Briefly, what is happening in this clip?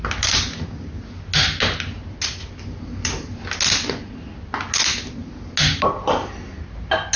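Sharp metallic clicks and clinks of hand tools (a ratchet screwdriver and a small thumbwheel ratchet) working the steel bolts of a motorcycle engine's side cover.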